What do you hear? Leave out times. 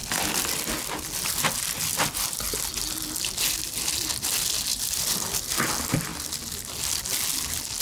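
Plastic takeout packaging being opened: cling film crinkling and tearing as it is peeled off, with clicks and knocks of plastic containers being handled.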